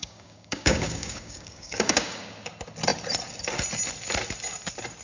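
A bunch of keys jangling and a cell-door lock clicking as a prison cell door is unlocked, with a clunk about half a second in and the jingling loudest in the second half.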